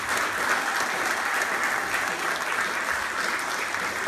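Steady applause from a large seated audience, many people clapping at once.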